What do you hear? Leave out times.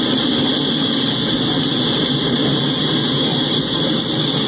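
Freight cars rolling past on the rails: a steady low rumble of wheels on track with a constant high-pitched hiss over it, heard through a screen's speaker playing a live train-cam stream.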